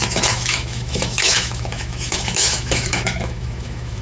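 Tarot cards being shuffled and handled in the hands: a run of short, crisp card flicks and rustles, the loudest about one and a half seconds in.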